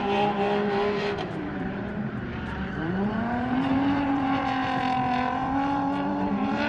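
Drift car's engine held at high revs through a slide. The note drops off about one and a half seconds in, then climbs back and holds a steady high pitch, dipping again near the end.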